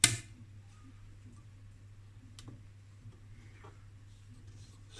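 Front-panel switch on a homebrew valve receiver snapping over: one sharp click about a quarter second in and a fainter click near the middle, over a steady low hum.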